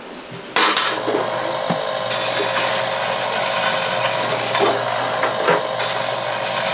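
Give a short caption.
Electric bread slicer running.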